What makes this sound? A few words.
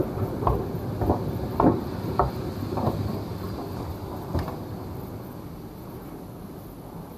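escalator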